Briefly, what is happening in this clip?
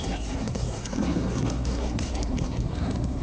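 Sparse clicks and knocks of sticks being handled and pushed into a small portable wood-burning stove, over a low steady rumble.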